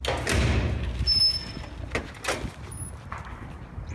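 A door opening, with a loud burst of noise about half a second in, followed by a low rumble of wind and handling on the phone's microphone with a few small knocks.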